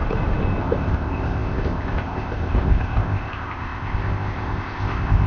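Steady wind rush and low road rumble from a bicycle being ridden along a paved street.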